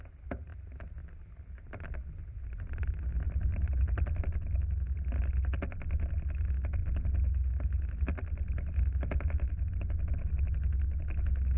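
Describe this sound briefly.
Sailing catamaran under way: wind rumbles on the camera microphone while water rushes and slaps along the hulls, with scattered small knocks.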